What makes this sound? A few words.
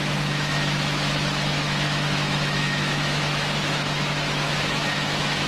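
car wash dryer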